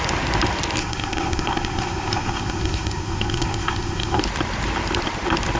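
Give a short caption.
Wind rushing over an action camera's microphone on a paraglider in flight, a steady buffeting with constant crackling and rustling.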